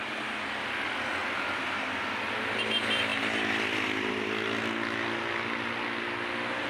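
Road traffic passing: cars, minibuses and motorcycles driving by with their engines running and tyres on the road. One engine swells and falls as it passes in the middle, with a few short high beeps about two and a half seconds in.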